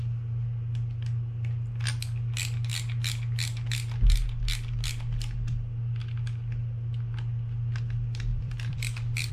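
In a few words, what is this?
screwdriver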